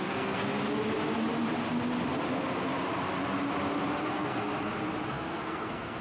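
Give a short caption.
Santiago Metro rubber-tyred train pulling out of the station, its traction motors whining over a loud rolling noise.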